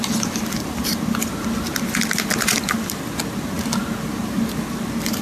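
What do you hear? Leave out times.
Thin plastic sheet crinkling as it is handled and folded.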